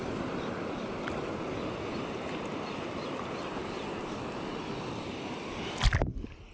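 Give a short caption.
Steady rush of surf and wind at the shoreline.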